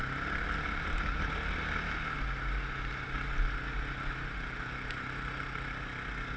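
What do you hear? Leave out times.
Off-road vehicle engine running under way, its note stepping up and down in pitch, with a steady rush of wind over a helmet-mounted microphone.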